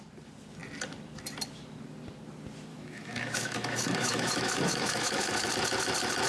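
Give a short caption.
A 93-year-old Singer 128K sewing machine stitching a seam.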